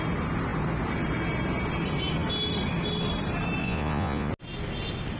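City road traffic: a steady wash of cars and other vehicles running past, mixed with people's voices. It drops out for an instant just before the end, at an edit cut.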